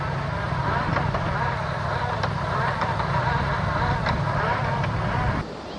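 Exploratory gas drilling rig running: a steady, loud machine drone with a low rumble and a steady hum, with occasional sharp knocks. It cuts off suddenly near the end.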